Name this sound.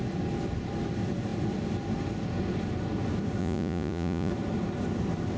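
car interior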